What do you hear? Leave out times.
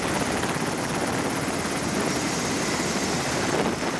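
Helicopter running steadily on the ground, a dense rotor and engine noise.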